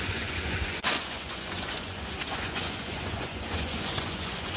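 Steady hiss of monsoon rain, with a low wind rumble on the microphone. There is a sharp knock about a second in.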